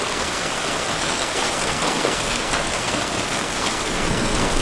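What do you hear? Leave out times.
Wind-driven hail mixed with rain hitting concrete pavement and parked cars, a steady, dense hiss of impacts.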